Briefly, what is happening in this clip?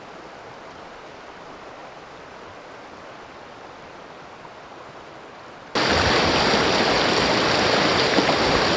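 Shallow rocky creek rushing over stones, a steady water noise that jumps in level at each cut.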